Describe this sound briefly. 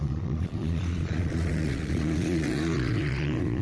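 Motocross bike engines revving hard, their pitch rising and falling over and over as the bikes race around the track.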